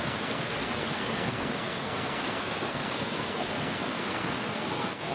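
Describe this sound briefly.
A muddy flash flood surging down a gravel channel, carrying rocks and debris. The water makes a steady, loud rush.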